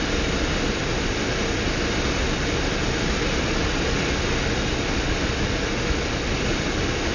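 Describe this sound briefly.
Steady roar of a jet airliner's engines mixed with heavy construction machinery, at an even level with no rise or fall.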